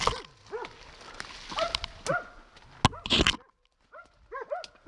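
Hunting dogs barking and yelping in quick, high, repeated calls, baying a wounded wild boar hidden in the thicket. A loud crackle of brush breaks in about three seconds in, followed by a short lull in the barking.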